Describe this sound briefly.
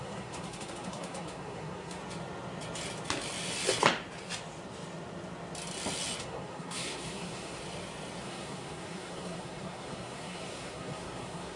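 BMX bike being ridden through tricks: the rear hub's freewheel ratchets in runs of rapid clicks. A few sharp knocks of the tyres landing on the floor stand out.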